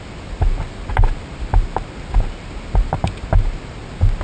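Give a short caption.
Footsteps of someone walking on a dirt trail, heard through a body-worn camera.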